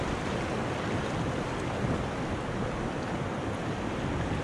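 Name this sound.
river rapids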